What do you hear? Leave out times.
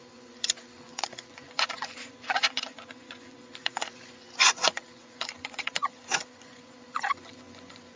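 Cordless drill-driver spinning in three short bursts, a high whine that dips and rises in pitch. Between the bursts come scattered clicks and taps of metal parts being handled.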